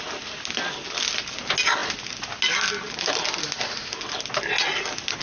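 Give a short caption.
A metal ladle scraping and stirring curry in a metal wok, with a frying sizzle underneath.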